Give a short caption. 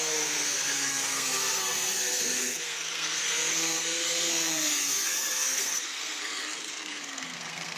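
Corded angle grinder with a thin cut-off wheel slicing through rusted sheet steel in a pickup's cab corner. Its high whine dips and recovers several times as the wheel bites into the metal and eases off.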